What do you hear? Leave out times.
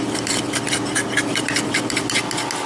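Paint being stirred in a small clear plastic cup: quick, irregular clicks and taps as the brush knocks and scrapes against the cup's sides.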